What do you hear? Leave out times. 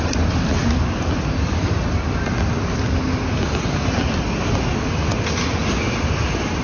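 Outdoor city ambience: a steady low rumble of distant road traffic, with a few faint ticks.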